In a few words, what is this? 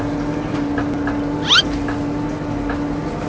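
machine hum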